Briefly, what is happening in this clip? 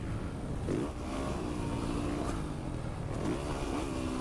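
Motocross dirt bike engine revving hard and dropping back over and over as the rider works the throttle and gears through the turns, heard from on the bike with wind rushing over the microphone.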